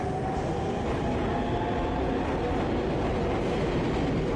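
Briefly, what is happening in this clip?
Nankai 2000 series electric train pulling out.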